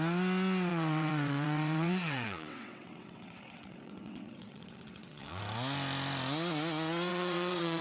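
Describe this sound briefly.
Stihl MS 362 C two-stroke chainsaw making felling cuts at the base of a spruce. It runs in five bursts at full throttle.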